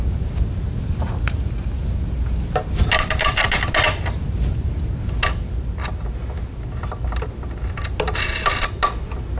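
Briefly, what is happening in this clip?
Thumb screws being fitted and turned by hand into a children's tricycle frame: scattered small clicks.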